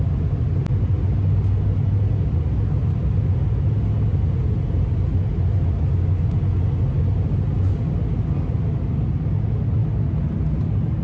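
Airliner cabin noise during the takeoff roll: a loud, steady low rumble of the jet engines at takeoff thrust with the aircraft rolling down the runway.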